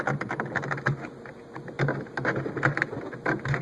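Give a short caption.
A raccoon's paws and claws clattering and scratching on a plastic hummingbird feeder.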